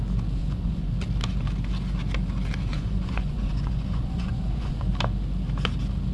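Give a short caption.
Origami paper being handled, folded and unfolded: faint scattered crinkles and crisp creasing clicks over a steady low hum.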